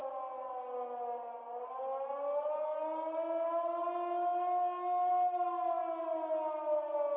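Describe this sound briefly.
A loud siren wailing.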